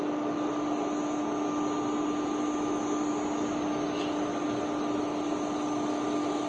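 Steady whirring hum with a constant low tone and a fainter higher one, from an induction cooktop's cooling fan, over the hiss of a folded pastry deep-frying in hot oil.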